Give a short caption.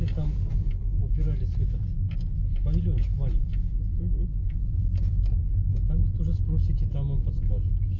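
A car driving slowly along a rural road, heard from inside the cabin as a steady low rumble of engine and tyre noise.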